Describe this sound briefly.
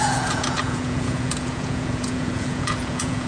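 Small metallic clicks and taps from nuts being threaded and turned by hand onto bolts of an auxiliary power unit's mounting bracket.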